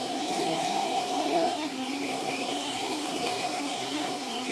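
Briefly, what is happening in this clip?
Electric vehicle winch motor whining steadily under load as it reels in its cable, hauling a four-wheel drive up a slope.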